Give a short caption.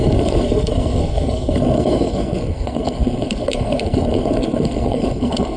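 Mountain bike rolling over loose rock and dirt: a steady rumble of tyres and rattling bike, with scattered clicks and knocks.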